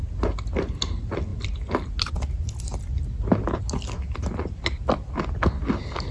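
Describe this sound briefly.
A chalk bar coated in clay paste being bitten and chewed up close, with many irregular crunches throughout.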